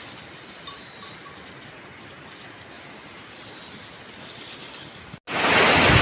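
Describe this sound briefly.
Insects chirring in a high, even pulse.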